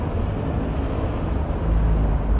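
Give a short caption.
Car driving on city streets in traffic.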